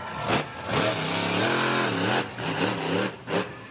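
Monster truck engine revving hard, its pitch swinging up and down in waves, with a few sharp bangs as the truck drives over and lands on crushed junk cars.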